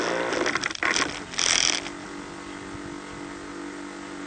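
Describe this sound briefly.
Radio-controlled model boat's motor running steadily, picked up close by a camera on board the boat.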